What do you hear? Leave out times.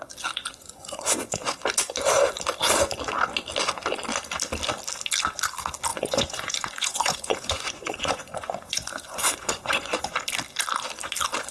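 Close-miked chewing and crunching of steamed yellow stingray, the soft cartilage of the wing giving many quick crisp crunches between the teeth.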